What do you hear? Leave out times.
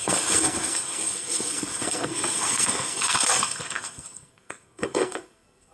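Irregular rustling, knocks and light clatter of a backpack and other things being handled.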